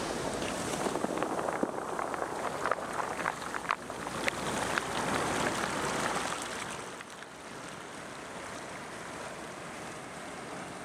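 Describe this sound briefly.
Surf washing onto a stony shore.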